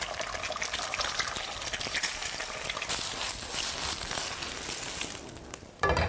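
Food sizzling in a hot pan as it is stir-fried, with the clicks and scrapes of a spatula. The sizzle eases and a dull knock comes about six seconds in.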